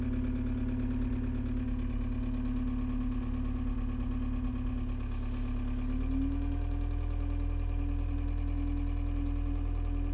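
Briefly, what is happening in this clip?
Forklift running while its mast raises and lowers a pallet.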